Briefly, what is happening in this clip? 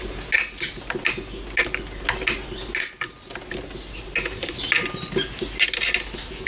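Irregular metal clicks and taps of a wrench on steel bolts, tightening the new pump housing onto a Hitachi automatic water pump a little at a time, with short pauses between bursts of clicks.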